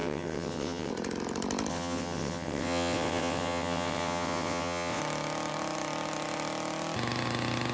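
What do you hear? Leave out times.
Small top-handle gas chainsaw running and cutting into wood, its engine pitch rising as it revs up into the cut and dropping back several times. There are a few abrupt changes in pitch.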